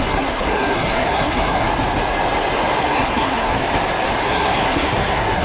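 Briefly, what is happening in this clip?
Passenger coaches of a long-distance train passing at speed close by: a steady rolling rumble with the clatter of wheels on the rails.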